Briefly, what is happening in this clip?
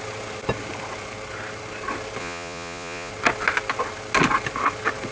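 Kitchen knife cutting vegetables on a plastic cutting board: irregular sharp taps of the blade striking the board.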